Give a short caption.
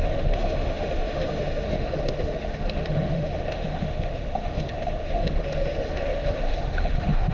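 Muffled underwater water noise: a steady, dull rushing with a low rumble, picked up by a camera held underwater. A few soft knocks and faint scattered clicks come through it.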